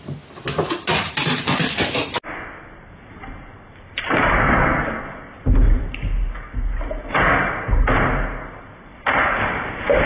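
A crow bathing in a plastic basin of water. A quick run of sharp taps and clicks comes first, then repeated bouts of splashing as the bird dips and beats its wings in the water.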